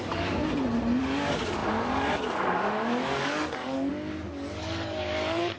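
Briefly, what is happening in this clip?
Drift car sliding on track: the engine revs up and down again and again as the throttle is worked, over loud tyre noise from spinning, smoking rear tyres.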